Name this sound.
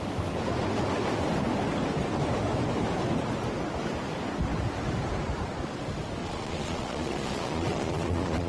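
ocean waves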